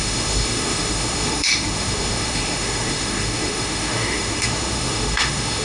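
Kitchen sounds while battered cempedak fries in a pan of oil: a faint low steady background with three sharp clicks, the loudest near the end.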